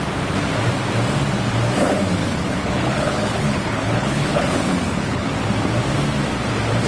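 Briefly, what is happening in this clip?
Classic car engine running steadily at low revs, a low drone over a hiss of background noise.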